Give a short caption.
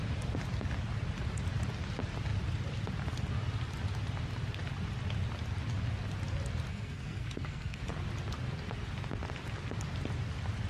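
Steady rain falling on forest foliage, with many sharp, irregular taps of drops landing close by.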